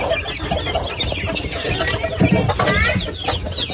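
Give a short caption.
A flock of Coturnix quail chirping and calling in their pen: a steady run of small, rapid chirps.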